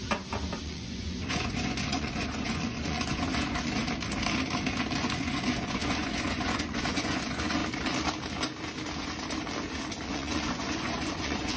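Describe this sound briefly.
Commercial popcorn machine running, a steady motor hum under a crackling, sizzling noise from the kettle.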